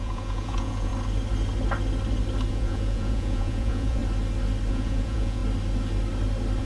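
Steady low hum of an idling vehicle engine heard from inside the vehicle, with a couple of faint ticks.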